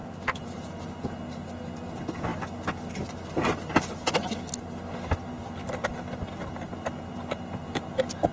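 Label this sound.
plastic case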